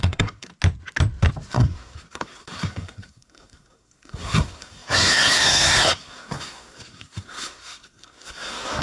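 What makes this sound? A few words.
power drill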